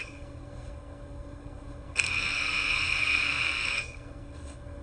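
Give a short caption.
Draws on a Kangertech Subtank Nano tank with its 0.5-ohm OCC coil firing at 28 watts.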